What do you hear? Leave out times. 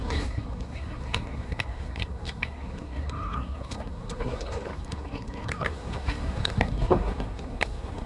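Eating sounds from a bowl of beef short rib soup: slurping and chewing, with many light clicks of spoons, chopsticks and tongs against stone pots.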